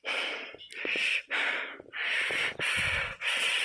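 A person breathing hard and fast close to the microphone, about six quick breaths in four seconds: panting from the climb on a high-altitude mountain trail.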